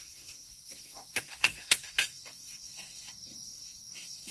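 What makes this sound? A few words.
knocking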